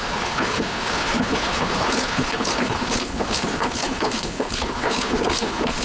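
Socket ratchet clicking in short, uneven runs as the bolts holding a bracket to a Land Rover's steel firewall are worked loose.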